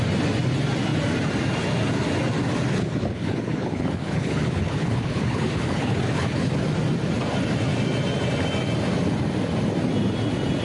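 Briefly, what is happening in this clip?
Street traffic driving through a flooded road: the engines of motorcycles, auto-rickshaws and a small pickup running, with tyres swishing through standing water.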